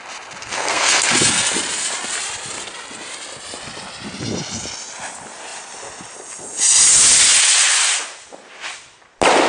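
Firework rocket launching with a whooshing hiss that fades as it climbs. A few seconds later comes a loud hissing burst, then two sharp bangs less than a second apart as it breaks.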